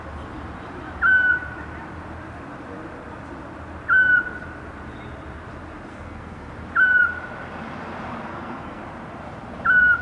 France, Ille, Le petit-duc est dans la place / The scops owl's back to square one - Le petit-duc est dans la place / The scops owl's back to square one
The scops owl is back to the city square and he's in a good shape.
Ille-sur-Têt, France